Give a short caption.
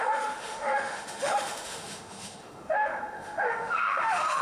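Deer hounds baying and bawling on the trail of a freshly jumped deer, their drawn-out cries coming again and again, several voices at different pitches overlapping at times.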